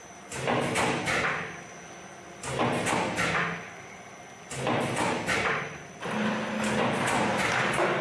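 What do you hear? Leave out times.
Sandorè New Magic encrusting and extruding machine with its automatic panning and pressing unit running, forming maamoul cookies.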